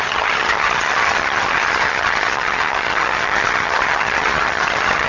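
Audience applause, swelling in at the start and then holding steady.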